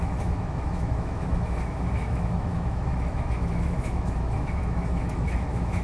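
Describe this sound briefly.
Inside a TRA Puyuma Express (TEMU2000 tilting electric multiple unit) carriage while the train runs: a steady low rumble of wheels and running gear on the track.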